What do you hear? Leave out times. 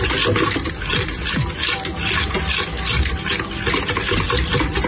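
Whisk beaten rapidly round a bowl of milk, sugar and margarine: a fast, continuous clicking and scraping of the wires against the bowl.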